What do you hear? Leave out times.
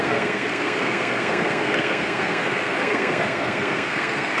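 A steady, even rushing noise of outdoor ambience, with no distinct events.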